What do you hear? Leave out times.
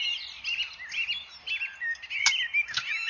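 Small birds chirping continuously, with a few sharp cracks and clicks as boiled walnut shells are pried apart by hand.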